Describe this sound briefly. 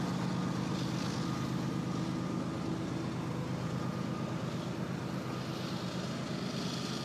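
Diesel locomotive engine at the rear of a BNSF coal train, running with a steady low drone as it passes the crossing and pulls away.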